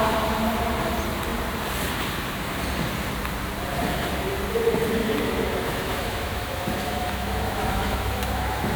Berlin, Plänterwald station - station walk
walk in s-bahn station Plänterwald, vietnamese flower sellers talking, escalator, elevator, hall ambience. this station seems to be out of service, very few people around
Berlin, Deutschland